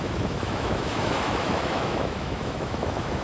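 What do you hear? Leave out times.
Ocean surf breaking and washing onto a sandy beach in slow, continuous swells, with wind buffeting the microphone.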